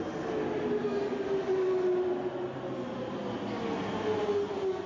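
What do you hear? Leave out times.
Nankai 2000 series train's Hitachi GTO VVVF inverter and traction motors whining.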